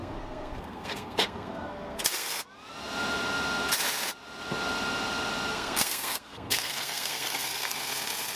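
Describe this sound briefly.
Power tools working steel, heard as a string of short clips cut abruptly one into the next: stretches of loud hissing noise and steady motor whine.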